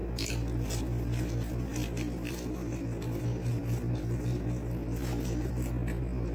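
Short paper rustles and crinkles of fast-food packaging as French fries are picked out of their carton and eaten, over a steady low hum.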